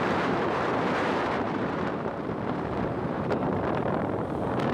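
Wind buffeting the microphone: a loud, steady rushing rumble with small gusty fluctuations, heard from a camera on the move.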